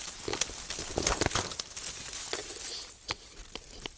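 Dry branches and fallen birch leaves crackling and rustling close by as a tangle of deadfall is disturbed. The crackling is dense for the first two seconds or so, then thins to a few sharp snaps.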